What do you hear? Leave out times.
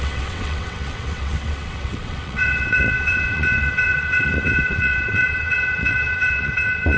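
Low rumble of the last cars of a container freight train rolling away over the rails, with a few dull wheel knocks.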